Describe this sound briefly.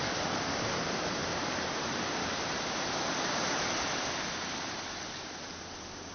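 Small waves breaking and washing up a sandy beach, the foamy surf hissing over the wet sand.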